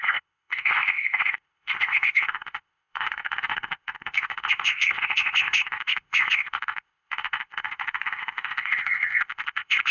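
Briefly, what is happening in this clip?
Yellow-vented bulbuls (trucukan) chattering noisily, a lure call for trapping.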